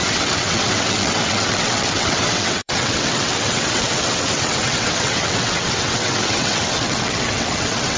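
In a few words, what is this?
waterfall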